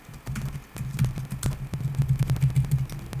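Typing on a computer keyboard: a quick, irregular run of key clicks with low thuds, a few louder strokes near the end.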